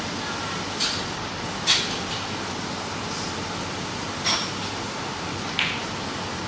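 Steady background hum of a room with a handful of short, sharp clicks spaced a second or more apart.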